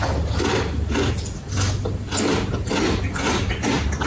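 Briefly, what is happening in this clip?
Close-up eating sounds.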